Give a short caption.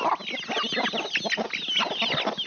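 A flock of chickens feeding.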